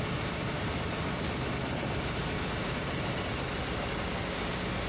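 Tender boat's engine running steadily underway, a low even drone under a constant rushing noise of water and air.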